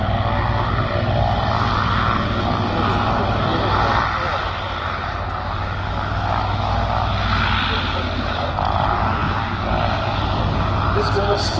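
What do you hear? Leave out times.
Sopwith Triplane's rotary engine droning as it flies past, its pitch falling slightly.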